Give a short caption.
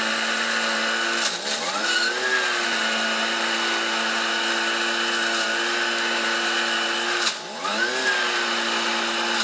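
Handheld petrol blower-vacuum running at high speed as it sucks a stinging-insect nest into its bag.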